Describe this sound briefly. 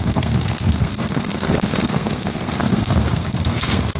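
Wood logs burning in a fireplace, crackling with frequent irregular sharp pops and snaps over a steady low rumble.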